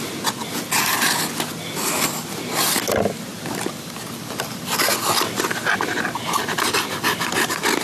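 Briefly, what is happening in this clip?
A pocket knife blade slitting the packing tape on a cardboard shipping box while the box is handled and its flaps worked open.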